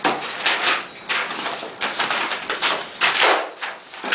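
Books and sheets of paper being handled in a hurry on a desk: a quick, irregular run of rustling, flapping swishes as pages are flipped and books and a folder are shoved about.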